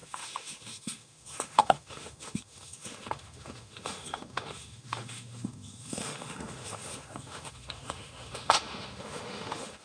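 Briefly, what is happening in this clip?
Soft, dry cement blocks crushed and crumbled by hand.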